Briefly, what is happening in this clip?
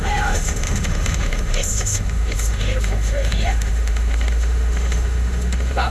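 Four-wheel drive driving along a dirt track: a steady, loud low rumble of engine and tyres.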